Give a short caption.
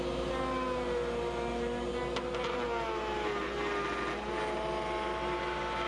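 Table-mounted router running with a steady motor hum.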